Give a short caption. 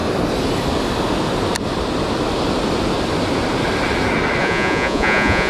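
Steady rush of river water flowing below a spillway.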